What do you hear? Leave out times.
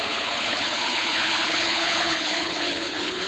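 A pack of INEX Legend race cars running at speed, their Yamaha motorcycle engines making several overlapping notes that rise and fall as the cars circle the track.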